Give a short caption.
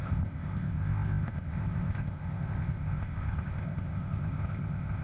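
Racing motorcycle engine heard from the bike itself, running loud and steady. Its note slides down in several long falls as the bike eases off and slows.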